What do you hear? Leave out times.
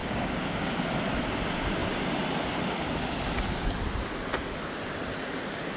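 Mountain creek rushing over rocks: a steady wash of running water.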